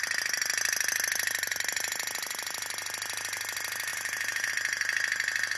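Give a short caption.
Candle-heated tin pop-pop boat's steam engine running with a steady, fast putt-putt rattle.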